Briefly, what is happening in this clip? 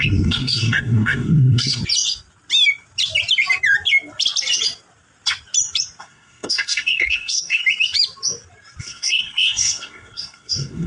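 A caged male green leafbird (cucak ijo) singing vigorously: rapid, varied phrases of chirps and whistles in bursts with short pauses.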